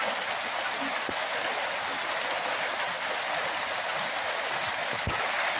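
Steady rain falling, an even hiss, with two faint taps about a second in and near the end.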